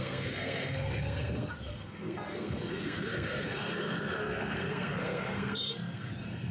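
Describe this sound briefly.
Busy street traffic passing close by: motorcycle and minibus engines running. One engine grows louder late on as it passes near.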